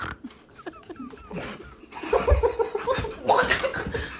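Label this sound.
laughter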